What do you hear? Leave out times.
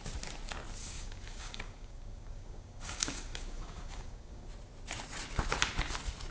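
Newspaper rustling and crinkling as its pages are handled and lifted, in irregular bursts, over a low steady rumble of a train carriage.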